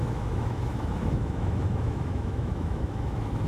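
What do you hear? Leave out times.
A Royal Enfield Scram 411's single-cylinder engine running steadily at cruising speed under a constant rush of wind and road noise.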